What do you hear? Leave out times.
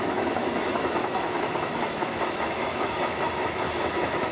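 Container freight train passing close by.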